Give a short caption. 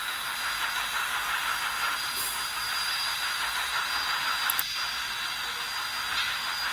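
Steam train sound from a video, replayed through a laptop's small speakers: a steady, thin rushing noise with almost no low end, and a faint steady high tone running through it.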